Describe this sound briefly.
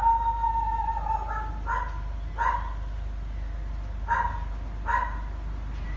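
Dog barking.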